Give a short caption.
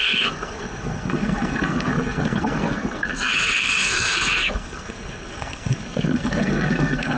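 Scuba diver breathing through a regulator underwater.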